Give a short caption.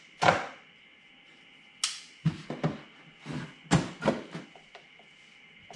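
A cardboard shipping box handled on a wooden workbench: a series of short knocks and taps.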